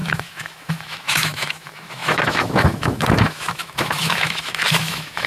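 Sheets of paper being rustled and leafed through close to a microphone: a string of short irregular crackles, densest about halfway through, over a faint steady low hum.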